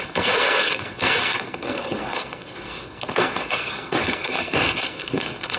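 Clear plastic toy packaging crinkling and rustling as it is pulled and worked off its cardboard backing, with scrapes and scattered clicks; a sharp click about three seconds in is the loudest sound.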